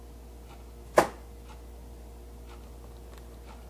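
A pet crab's claws picking at an acorn: faint scattered clicks on the shell, with one sharp, much louder click about a second in.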